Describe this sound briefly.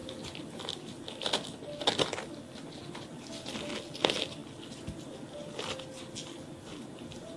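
Disposable gloves rustling, with soft crackles and a few sharper taps, as halved Oreo cookies are pushed firmly into warm chocolate s'more cookies.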